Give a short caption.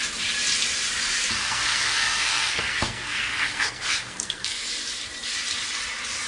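Handheld bathtub shower head spraying water onto a Maltese dog's coat.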